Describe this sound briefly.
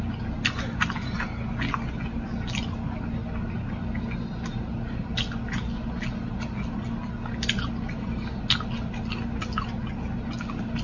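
A woman chewing food with her mouth closed, close to the microphone: faint, scattered wet clicks and smacks throughout, over a low steady hum.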